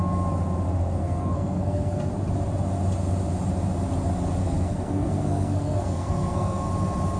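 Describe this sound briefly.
Cat 385C L excavator's C18 diesel engine and hydraulics running steadily under load while digging and loading dirt, heard from inside the cab, with a deep, constant hum.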